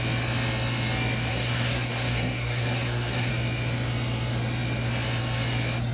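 Drill press running with a steady low motor hum while a block is pressed against its spinning green abrasive buffing wheel, giving a steady rubbing noise that stops abruptly about six seconds in.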